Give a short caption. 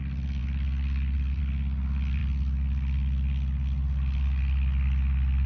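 1945 Luscombe 8A's four-cylinder Continental A-65 engine and propeller at takeoff power during the takeoff run and climb-out.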